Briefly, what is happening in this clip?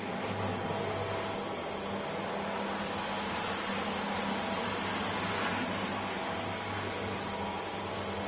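Rotary floor scrubber running steadily over a wet, soapy rug: an even motor hum with the brush scrubbing through the shampoo foam.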